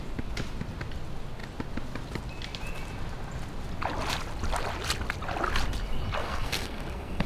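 Footsteps through grass and leaf litter, then, from about three and a half seconds in, a person wading through creek water: repeated splashing and sloshing with each stride.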